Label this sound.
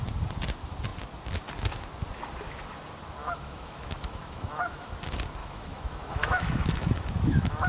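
goose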